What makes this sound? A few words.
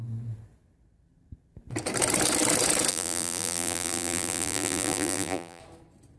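sewing machine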